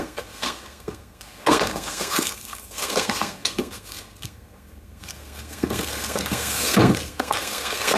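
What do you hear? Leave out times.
Irregular rustling of paper and a few light thuds from things being handled.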